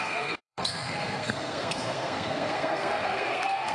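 Live game sound in a gym: a basketball bouncing on the court and players' voices echoing in the hall, with a brief moment of total silence about half a second in.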